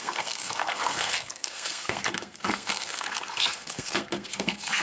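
Plastic mailer bag crinkling and rustling as it is handled, with several sharp knocks in the second half as black plastic AC adapter bricks and their cords are pulled out and set down.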